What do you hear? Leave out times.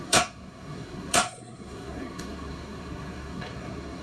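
A striker's sledgehammer hitting hot steel on an anvil, forging a hammer head.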